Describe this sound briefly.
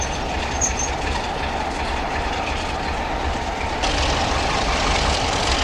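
British Rail Class 33 diesel locomotive running along the tracks with its engine working.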